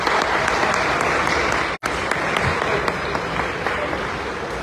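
A small group clapping in scattered, distinct claps that thin out after about three seconds.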